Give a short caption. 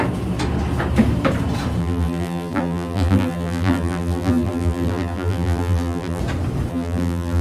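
Steady machinery and ventilation hum inside a warship's passageways (USS Blue Ridge), with footsteps and scattered clicks and knocks from people walking through.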